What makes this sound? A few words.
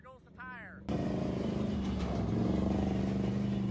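truck engine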